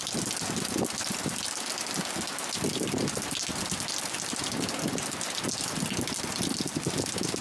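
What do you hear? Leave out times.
Heavy rain falling on wet pavement: a steady hiss thick with the patter of drops.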